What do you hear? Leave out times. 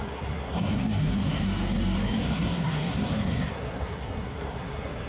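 Heavy diesel truck engine idling steadily, a low, even hum.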